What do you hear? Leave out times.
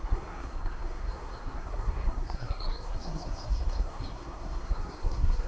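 Small birds singing outdoors.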